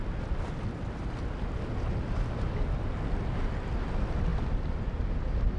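Wind buffeting the microphone on an open, high lookout: a steady rushing noise with a gusty low rumble.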